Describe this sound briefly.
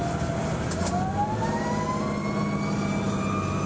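Fire truck's siren wailing, heard from inside the cab.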